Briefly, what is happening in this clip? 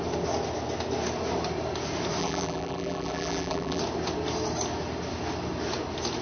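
No. 1 crossbar telephone switch humming with faint relay clicks while a call is dialled on a rotary phone.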